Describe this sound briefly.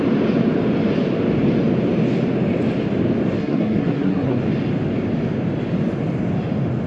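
Type 81-765 'Moskva' metro train rumbling away down the tunnel after departing the station. The low, steady rumble fades slowly.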